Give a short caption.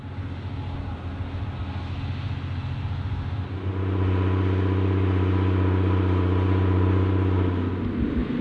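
The six-cylinder diesel engines of a Fendt 1050 Vario and a Fendt 939 Vario running under heavy load as the two tractors pull a deep plough in tandem.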